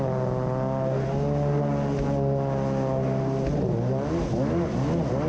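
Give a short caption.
Kawasaki JS550SX stand-up jet ski's two-stroke engine running hard through a Coffman's half-pipe exhaust.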